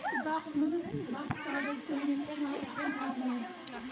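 Several voices talking over one another, among them children's high-pitched voices.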